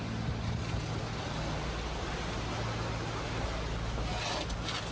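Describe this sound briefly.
Lagoon 410 sailing catamaran under engine: a steady low engine drone, with water rushing past the hulls and a few brief louder swishes.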